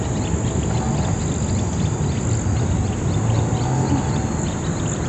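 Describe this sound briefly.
Steady, high-pitched insect chorus trilling without a break, over a low background rumble.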